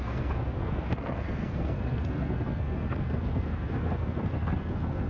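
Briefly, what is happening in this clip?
Loud wind buffeting a camera microphone held out the window of a moving car, a heavy rumbling rush.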